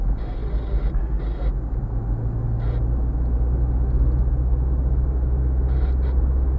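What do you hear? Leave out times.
Steady low engine and road rumble heard from inside a moving car.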